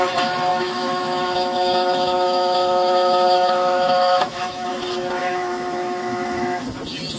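Aluminium lock-hole milling machine running with a steady whine of several tones. The whine steps down about four and a half seconds in and breaks off into a rougher noise near the end.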